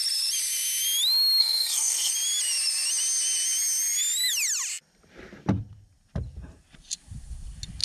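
Router with a 3/4-inch dado bit whining at high speed as it cuts a slot through roof decking, its pitch sagging and recovering under load. About four and a half seconds in it is switched off and winds down quickly, followed by a few knocks.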